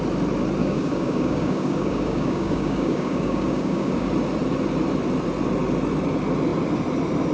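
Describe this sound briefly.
JCB backhoe loader's diesel engine running steadily while its backhoe arm works, loading soil into a tipper truck.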